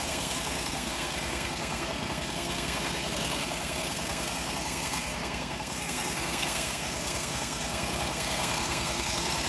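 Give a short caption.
Homemade engine-driven bandsaw mill running steadily with a fast, even low pulse, its blade sawing lengthwise through a teak log.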